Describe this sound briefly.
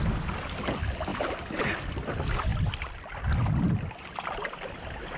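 Water splashing and lapping around a kayak, with wind gusting unevenly on the microphone.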